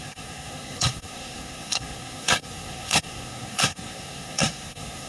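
Six light, sharp clicks, one after another, as tiny toy pudding pieces are pressed into the cups of a miniature six-cup baking tray.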